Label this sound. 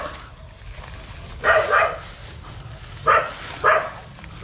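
dog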